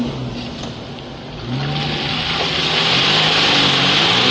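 Hyundai Galloper SUV's engine revving up and down as it drives through a muddy rut. From about two seconds in, its tyres churn and splash through mud and water with a rising hiss, louder as it comes closer.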